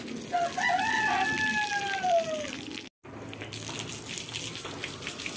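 A rooster crows once, a long call that rises and then falls away, about half a second in, over the steady spray of water from a hose. The sound cuts out for a moment about two and a half seconds in.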